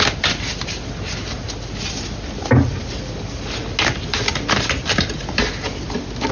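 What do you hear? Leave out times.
Tarot cards being handled and drawn from the deck: soft flicks and taps of card on card and on the table.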